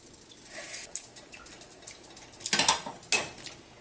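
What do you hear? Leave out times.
Cookware knocks and clinks as a ladle and a glass lid are handled on a metal soup pot.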